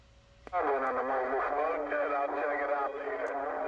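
Cobra 148 GTL CB radio receiving. A click about three-quarters of a second in, then a strong incoming station comes through the speaker: a narrow, radio-sounding voice with a steady low tone running under it.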